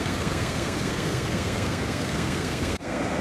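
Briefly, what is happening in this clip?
Floodwater pouring over the rim of Ladybower Reservoir's bellmouth overflow spillway and down its shaft: a steady, loud rush of falling water.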